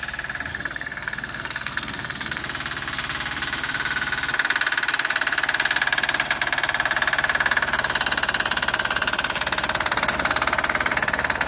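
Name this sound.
diesel engine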